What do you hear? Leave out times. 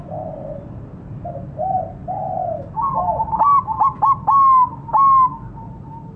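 Bangkok-strain zebra dove (perkutut) singing.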